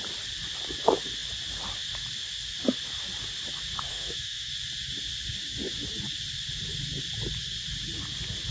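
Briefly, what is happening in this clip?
Steady high drone of forest insects, with soft rustling and a few sharp clicks from a young monkey handling a mango in dry leaves.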